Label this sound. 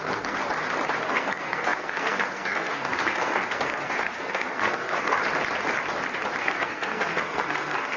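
applause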